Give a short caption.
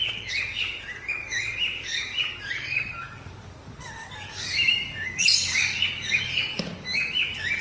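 Dense, rapid chirping and chattering of many small caged parrots.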